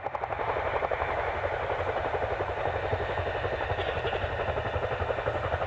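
Boeing CH-47 Chinook tandem-rotor helicopter hovering low, its two rotors beating in a fast, steady chop over the running of its twin turboshaft engines.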